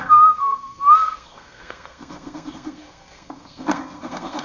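A person whistling a few notes of a tune, sliding from higher to lower pitch, over the first second and a half. Softer rustling and scraping sounds follow.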